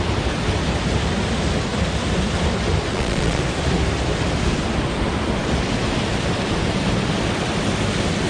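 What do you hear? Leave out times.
Steady rush of water pouring down a creek cascade close by, an even noise that does not change.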